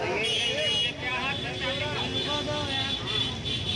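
Several people talking over street traffic noise, with a brief, louder high-pitched sound about half a second in.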